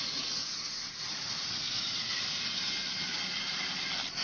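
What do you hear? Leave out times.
Large vertical band saw running and cutting through dry logs: a steady, even hiss with a strong high edge from the blade in the wood.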